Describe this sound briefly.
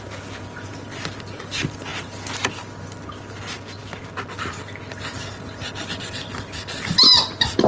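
A Scottish Terrier puppy at play among its toys.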